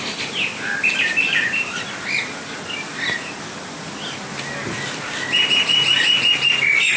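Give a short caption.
Small birds chirping and calling.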